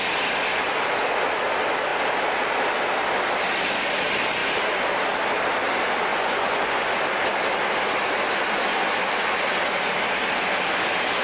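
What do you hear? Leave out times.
Diesel locomotive standing at the platform with its engine running: a steady rushing noise.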